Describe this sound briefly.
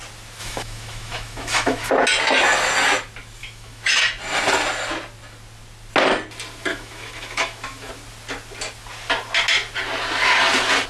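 Metal parts of a 1993 Enlon 16-inch bandsaw being handled and taken apart on a wooden workbench: scattered clinks and clanks of steel rods, a bolt and washers against cast iron, with short scrapes and slides in between.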